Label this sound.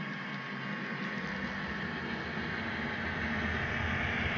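model train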